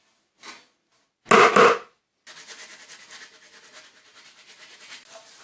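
Two sharp clacks of small hard parts being handled at a bicycle frame's bottom bracket shell, a quarter of a second apart, followed by faint scratchy handling noises.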